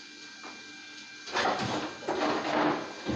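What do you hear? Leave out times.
Kitchen handling noises.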